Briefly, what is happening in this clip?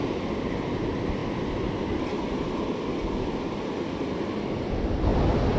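Steady rush of river water spilling over a low-head dam, with wind buffeting the microphone.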